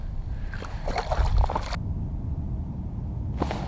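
A crappie splashing and sloshing water in an ice-fishing hole as it is handled at the hole, over a low rumble of wind on the microphone.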